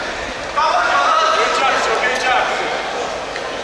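Raised, shouting voices from people around the cage, fainter than the commentary, over a steady background hiss of the venue.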